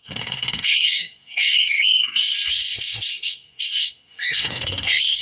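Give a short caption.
A cage of budgerigars chirping and chattering in bursts of busy, high-pitched warbling.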